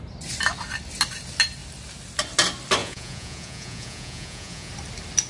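Minced garlic sizzling steadily in hot oil in a wok, with several sharp clinks and scrapes of a spoon against the wok in the first half as chili paste is added.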